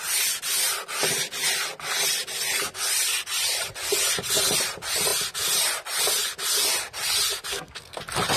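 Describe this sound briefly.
Hand sanding of old painted wooden boards with a sanding block and coarse sandpaper.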